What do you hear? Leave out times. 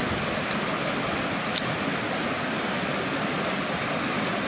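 Steady rushing of a shallow stream, with a few sharp clicks now and then.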